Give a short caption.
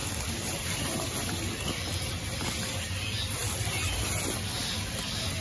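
Woven plastic feed sack rustling and crinkling as it is handled, gathered and twisted shut, over a steady low background hum.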